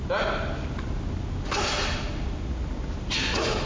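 Taekwon-do student performing a pattern: four short, sharp bursts as techniques are executed, from forceful breaths and the snap of the dobok. The first, about a third of a second in, is voiced like a clipped shout; one comes near the middle and two close together near the end.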